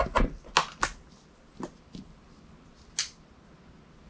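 A quick run of light clicks and knocks in the first second, a single knock shortly after, and a brief rustle later on: small plastic items (USB cord, bulb and power bank) being handled on a tabletop while the bulb is plugged in.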